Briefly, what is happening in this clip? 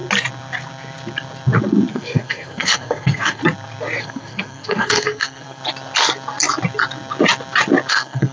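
Two people eating rice and curry with their hands from steel plates: irregular wet smacks and chewing, with clicks of fingers and food against the plates.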